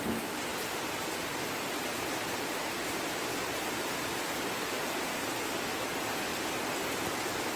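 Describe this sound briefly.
Steady hiss of rain falling.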